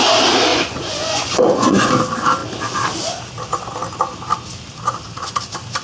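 Plastic packaging crinkling as a donut exhaust gasket is unwrapped. About one and a half seconds in comes a single sharp knock, then light clicks and taps as the gasket is pressed onto the catalytic converter's outlet flange.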